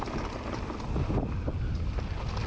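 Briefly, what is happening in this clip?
Wind noise buffeting the microphone as a mountain bike rolls fast down a rough dirt trail, with a steady low rumble from the tyres and constant rattling and clattering of the bike over bumps.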